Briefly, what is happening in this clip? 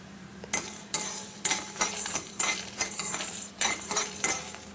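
Metal spatula stirring dry urad dal and dried red chillies in a stainless steel kadai.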